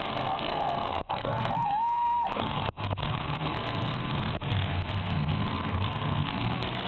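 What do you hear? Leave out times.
Demolition derby cars running and revving in a mud arena, with occasional sharp knocks, under loud, steady spectator voices.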